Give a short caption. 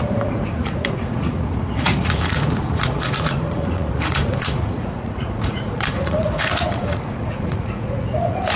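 Weilong GTS2 3x3 speedcube turned rapidly in a speedsolve.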